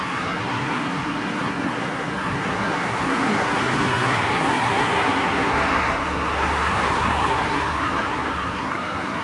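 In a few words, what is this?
siren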